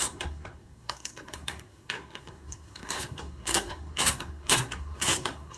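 Ratchet tool clicking in quick, uneven runs as it tightens the mounting screws of a washing machine's water inlet valve; the clicks come thickest in the second half.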